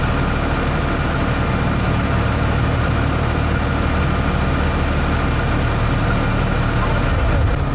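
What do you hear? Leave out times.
An engine running steadily: a constant whine over a low hum.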